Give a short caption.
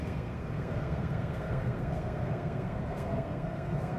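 Joetsu Shinkansen bullet train heard from inside the passenger cabin while running on the line: a steady rumble of the running train with a faint steady whine over it.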